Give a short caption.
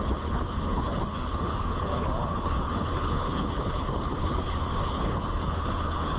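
Steady wind rush over the microphone, with the low road and engine rumble of a Can-Am Spyder three-wheeler cruising at highway speed.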